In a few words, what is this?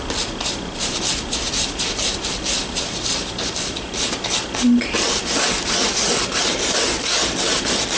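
paintbrush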